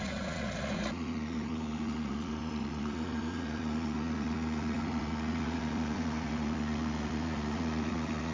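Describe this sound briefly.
Engine of a stand-on mini track loader running at a steady speed while it drives an auger digging a fence post hole.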